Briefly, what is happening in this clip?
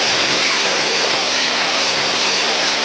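Whitewater of a river rapid rushing steadily through a hole, a loud, even noise with no breaks.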